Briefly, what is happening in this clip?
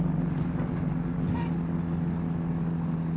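Ultralight's Rotax 582 two-stroke engine running steadily with wind rush through approach and landing.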